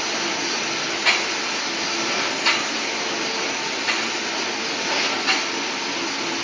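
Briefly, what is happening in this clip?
Wire mesh panel welding machine running.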